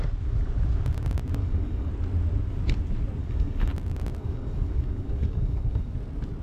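Steady low wind rumble buffeting the microphone as it moves along, with a few sharp clicks in the first half.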